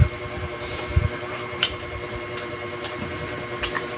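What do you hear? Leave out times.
Close-up eating sounds from a meal eaten by hand: chewing, with scattered short wet lip smacks and mouth clicks, over a steady hum.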